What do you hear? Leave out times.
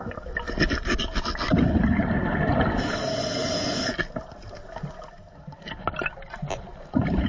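Scuba diver breathing through an Atomic regulator underwater.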